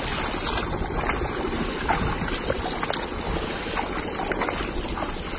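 Wind buffeting the microphone, with a stronger gust near the end, over light splashing of shallow water as rice seedlings are pushed into the flooded mud.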